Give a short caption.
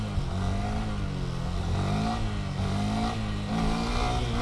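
2018 Honda Grom's 125cc single-cylinder engine running under throttle through a wheelie.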